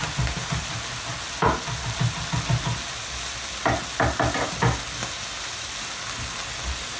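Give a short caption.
Cod fillets, cherry tomatoes and olives sizzling steadily in olive oil in a frying pan. Scattered sharp knocks of a kitchen knife chopping parsley on a wooden cutting board cut through the sizzle.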